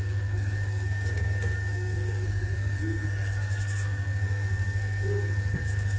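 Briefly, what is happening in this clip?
Steady electrical hum with a thin high whine above it, from the repair bench's equipment.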